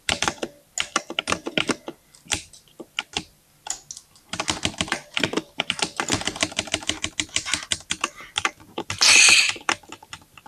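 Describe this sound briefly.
Typing on a compact 60% mechanical keyboard: irregular keystrokes.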